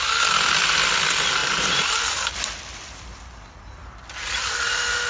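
Campagnola T-Cat battery-powered one-hand pruning saw, its small chain running with a steady whine and cutting into a branch for about two and a half seconds, ending with a sharp click. About four seconds in, the saw runs again.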